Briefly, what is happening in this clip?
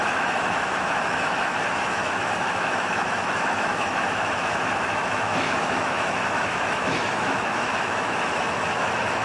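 Diesel locomotive engines running at idle, a steady mechanical hum.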